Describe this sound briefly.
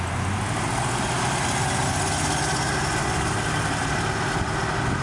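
Car engines on a street.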